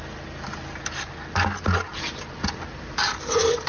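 An engine idling steadily, with a few sharp metal clunks about halfway through and a burst of rattling near the end.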